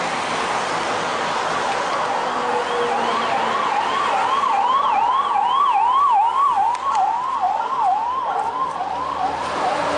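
Ambulance siren in fast yelp mode, about three rising-and-falling sweeps a second. It grows louder, then fades away as the ambulance passes, over the noise of passing cars.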